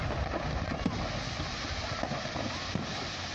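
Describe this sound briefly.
A fireworks workshop explodes.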